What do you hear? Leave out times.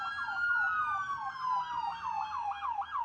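Emergency vehicle sirens, two at once: one in a rapid yelp, the other in a slow rising and falling wail.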